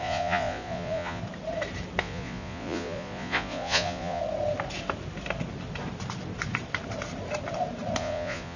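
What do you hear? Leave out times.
Origami paper crinkling and crackling in many small sharp snaps as it is folded and creased by hand. A pigeon coos faintly several times in the background.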